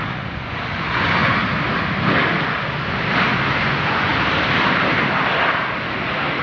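Airbus A320-232 jet airliner's twin IAE V2500 turbofan engines running loud as it rolls along the runway, a steady rushing roar that grows louder about a second in and then holds.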